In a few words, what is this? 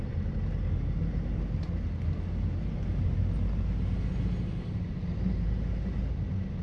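truck engine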